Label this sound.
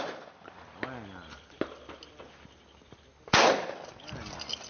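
shotgun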